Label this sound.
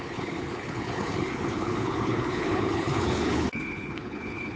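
bus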